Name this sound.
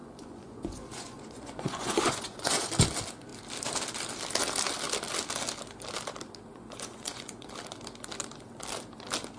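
plastic bag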